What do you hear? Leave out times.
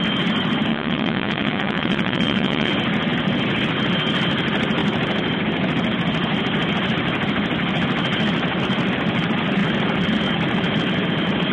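Tandem-rotor twin-turbine helicopter running steadily: a continuous rotor and engine din with a steady high turbine whine over it.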